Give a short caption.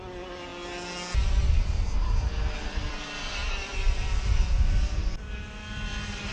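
High-pitched buzz of several ROK Mini karts' 60cc two-stroke engines racing around the circuit, their pitch rising and falling as they accelerate out of corners and pass.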